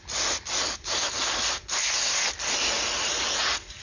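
Aerosol spray can spraying onto an aluminium rear main seal housing in about five short hissing bursts, the last one over a second long.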